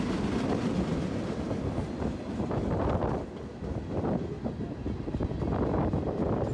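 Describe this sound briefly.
Freight train passing close by, a steady loud rumble with its wheels clicking over the rail joints.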